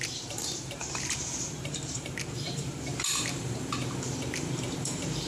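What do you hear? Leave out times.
Metal clinking and clanking from a restored aluminium waffle cake pan and its steel handle rods as it is handled, with small ticks throughout.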